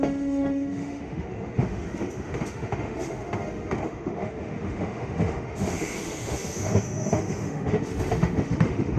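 Two passenger trains passing each other at close quarters: wheels clattering over rail joints and coaches rushing by, with wind on the microphone. A steady tone sounds at the start and stops about a second in.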